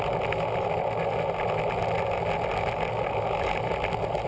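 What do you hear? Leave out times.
Steady wind and road rush on a bicycle-mounted camera's microphone as the rider goes along at road-race speed, roughly 19 to 28 mph.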